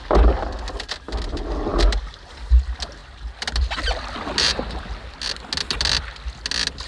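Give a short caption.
Canoe being launched and paddled in shallow water: irregular splashes and knocks from the paddle and hull, with wind rumbling on the microphone.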